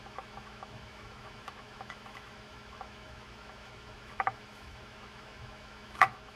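Small metal clicks and taps of a screwdriver working a crossbar screw into a Penn Peer 209 reel's side plate, with a close pair of ticks a little after five seconds and a sharper click about six seconds in.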